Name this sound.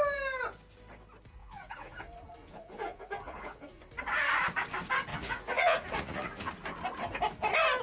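chicken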